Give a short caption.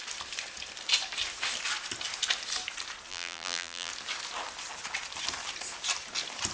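A litter of puppies eating dry food together from a metal bowl: a continuous mass of small crunching and clicking sounds.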